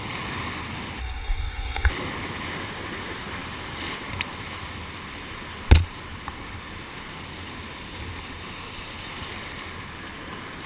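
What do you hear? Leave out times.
Whitewater rushing and splashing around a kayak running a rapid, with paddle strokes in the water.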